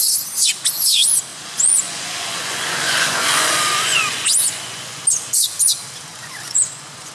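Baby long-tailed macaque crying: short, high-pitched squeals in clusters near the start, again after the middle, and near the end. Midway, a passing vehicle swells and fades in the background.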